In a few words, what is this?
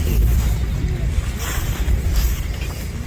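wind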